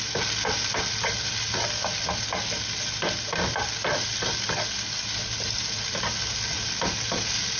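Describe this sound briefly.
Shrimp and vegetables sizzling steadily in a frying pan while a plastic spatula stirs them, scraping and clicking against the pan.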